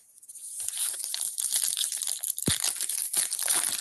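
Foil wrapper of a 2024 Topps Big League baseball card pack being torn open by hand, a dense crackling rip and crinkle that starts about half a second in, with one sharp snap about two-thirds of the way through.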